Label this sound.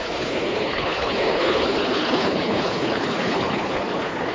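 ocean waves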